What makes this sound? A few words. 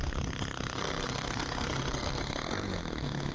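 model aircraft engine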